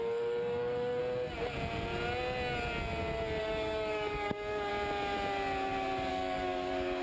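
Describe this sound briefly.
Sport motorcycle engine running hard at high revs, heard from the rider's seat.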